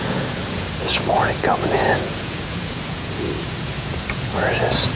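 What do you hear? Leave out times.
A man whispering in short, broken phrases with pauses between them.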